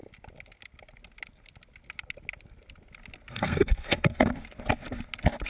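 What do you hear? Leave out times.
Underwater sound heard through a GoPro's waterproof housing: a muffled wash of water dotted with constant crackling clicks.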